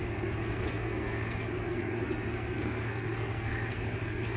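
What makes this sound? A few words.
train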